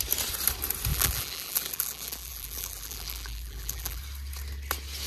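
Rustling and crackling of strawberry plant leaves and stems being handled, with many small scattered clicks, as strawberries are picked by hand.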